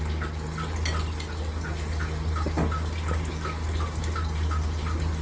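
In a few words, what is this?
drip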